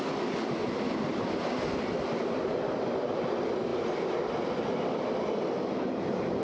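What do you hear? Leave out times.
A long train rolling steadily through the station, its wheels clicking over rail joints, with no let-up for the whole stretch.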